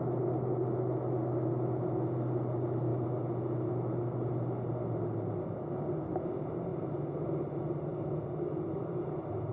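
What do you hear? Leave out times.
Rotax engine of a light aircraft droning steadily in flight, with the propeller and airflow noise.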